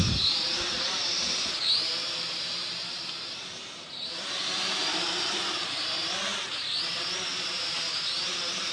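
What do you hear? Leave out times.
MJX X601H hexacopter's six motors and propellers buzzing in flight, a high whine whose pitch wavers up and down as the throttle changes.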